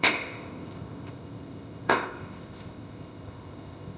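Two sharp metal knocks about two seconds apart, each with a brief ring: clamps and tools striking a car's body panel as it is lined up and clamped.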